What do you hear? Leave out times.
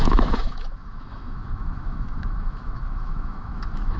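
Water sloshing and lapping against a kayak hull, with wind rumbling on the microphone.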